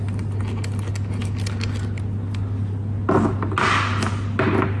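Metal engine parts being handled on an aluminium cylinder head: a few faint ticks, then past the middle a short run of clinks, the loudest a sharp metal knock followed by a brief scrape, as the camshaft and cam caps are moved. A steady low hum sits underneath.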